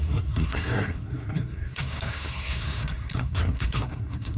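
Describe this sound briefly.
Packaging and stiff white panels being opened and handled: irregular sharp clicks and taps with light rustling, as the pieces knock and slide against each other.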